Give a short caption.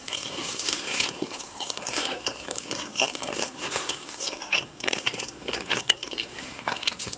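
Close-miked eating sounds.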